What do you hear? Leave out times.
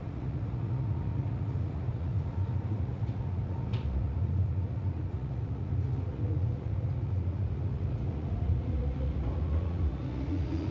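MTR M-Train electric multiple unit heard from inside the carriage: a steady low running rumble.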